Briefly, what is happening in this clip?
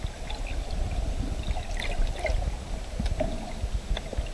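Muffled underwater water noise.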